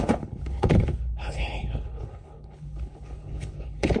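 Hard plastic storage bins and trays knocking and clattering against each other as they are handled and stacked, with a sharp knock about a second in and another near the end.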